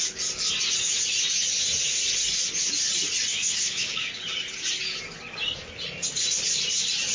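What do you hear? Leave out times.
Budgerigars chattering in a dense, continuous high warble, with wing flapping during a scuffle on a perch.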